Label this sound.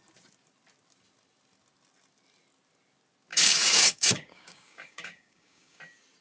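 scraping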